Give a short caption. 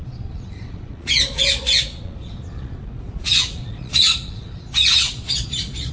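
Rose-ringed parakeets calling with sharp, shrill squawks, mostly in quick runs of two to four.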